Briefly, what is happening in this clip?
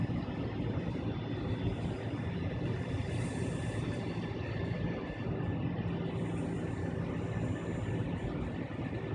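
Avro RJ100 turbofan engines heard from inside the cabin, running steadily at low power as the jet taxis: a constant hum with a few held tones.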